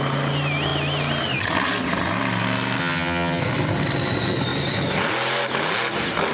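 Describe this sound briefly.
Monster truck engine revving as the truck drives, the pitch holding, dropping and climbing again several times, with a thin high whine above the engine note.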